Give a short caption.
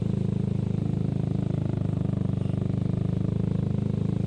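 Yamaha R15 V3's single-cylinder engine through an aftermarket Ronin Katana SE exhaust, running at low speed in traffic.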